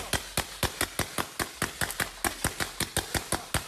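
Consumer multi-shot firework cake firing a rapid, even volley of sharp bangs, about seven shots a second.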